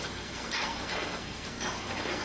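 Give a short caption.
Spring Flamingo bipedal walking robot striding at speed.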